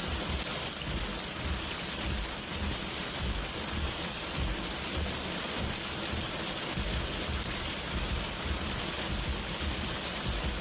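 Heavy rain pouring steadily, with a continuous low rumble under the hiss.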